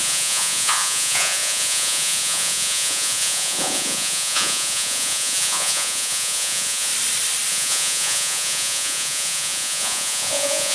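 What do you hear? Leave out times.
Food frying in a hot pan.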